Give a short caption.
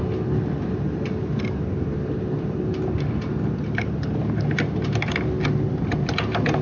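Irregular light clicks and taps of sailboat rigging hardware being handled at the masthead as the forestay's clevis pin comes free.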